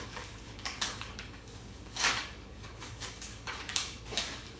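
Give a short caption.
Paper and plastic packaging rustling and crinkling in hands, with irregular sharp crackles.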